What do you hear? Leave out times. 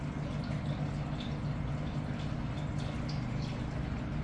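Aquarium water return trickling and bubbling into the tank from a PVC outlet pipe, with scattered small drip-like pops over a steady low hum.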